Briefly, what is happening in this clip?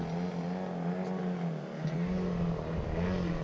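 RC model airplane engine running with a steady drone, its pitch wavering slightly.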